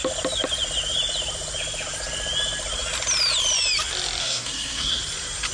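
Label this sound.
insects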